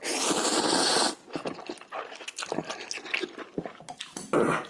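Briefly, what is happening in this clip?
A person slurping spicy Shin Ramyun noodles off chopsticks.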